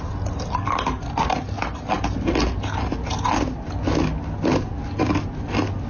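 Clear hard ice cubes being bitten and chewed up close: a string of sharp, irregular crunches, about two or three a second.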